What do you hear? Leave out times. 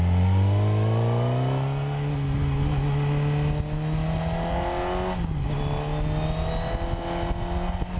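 Sport motorcycle engine heard close up from the bike while riding: running steadily at speed.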